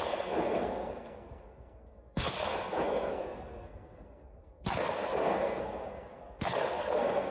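Four shotgun shots at clay targets, the first two about two and a half seconds apart and the last two under two seconds apart. Each sharp report trails off in a long rolling echo over about two seconds.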